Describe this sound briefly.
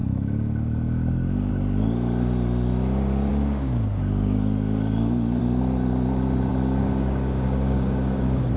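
BMW R1250GS Adventure's boxer-twin engine.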